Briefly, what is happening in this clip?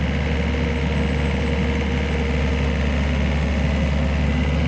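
John Deere 317 skid steer's four-cylinder turbo diesel engine running steadily.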